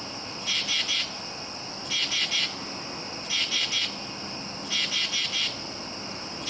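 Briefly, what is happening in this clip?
Katydid calling over and over.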